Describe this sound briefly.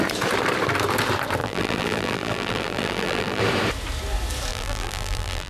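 Bakery work sounds in quick succession.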